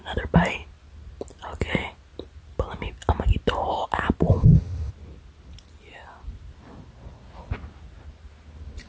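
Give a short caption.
Close-miked bites into a raw apple and sloppy, crunchy chewing.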